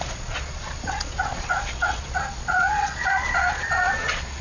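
A chicken calling faintly: a quick run of about a dozen short, repeated notes, roughly three a second, starting about a second in and stopping near the end.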